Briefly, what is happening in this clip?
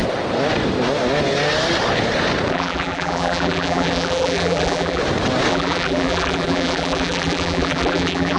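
Two-stroke enduro motorcycle engine running hard off-road, its pitch rising and falling over and over as the throttle is worked.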